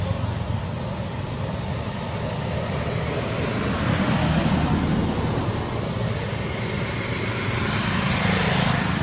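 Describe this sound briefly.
Steady outdoor background noise: a low rumble with hiss, swelling slightly a few times.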